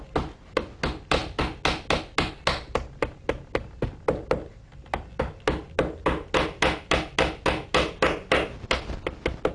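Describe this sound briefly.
A hammer tapping wet, heavy saddle-skirting leather around the bar of a saddle tree, working it into shape.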